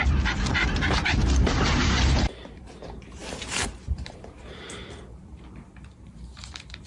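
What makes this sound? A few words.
dog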